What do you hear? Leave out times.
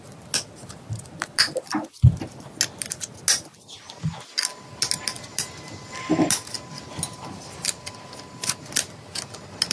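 Green plastic GraviTrax Spiral track pieces being handled and pressed together on their white hexagonal base: a run of sharp, irregular plastic clicks and snaps.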